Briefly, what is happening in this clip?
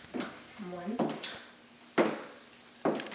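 Talk between a girl and an older girl, a child's voice among them, with a few sharp taps of shoes on a hardwood floor between the phrases.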